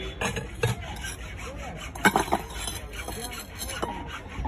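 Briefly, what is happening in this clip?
Glazed ceramic bowls clinking and knocking against one another as they are picked up and handled in their stacks: a few sharp clinks.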